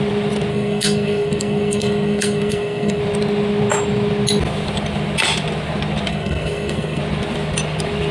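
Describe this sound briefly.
Metal wrenches clinking against the rocker arms and adjusting screws of a Komatsu four-cylinder engine's valve train as the valve clearances are set.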